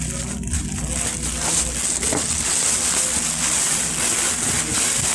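Thin plastic shopping bag rustling and crinkling as hands crumple it and pull it off a cardboard product box, with a couple of sharper crackles.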